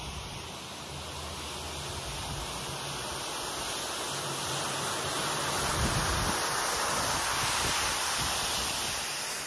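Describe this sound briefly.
Rotary floor machine running, its brush scrubbing foamed shampoo into a rug: a steady motor hum under a wet swishing hiss.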